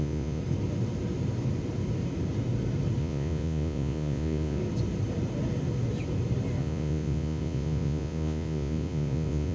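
Steady low rumble of an airliner's cabin noise, engines and airflow heard from inside the cabin as the plane descends on final approach.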